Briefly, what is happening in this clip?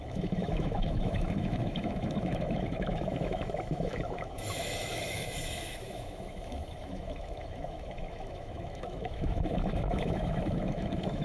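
A scuba diver's regulator breathing underwater, heard through the camera housing.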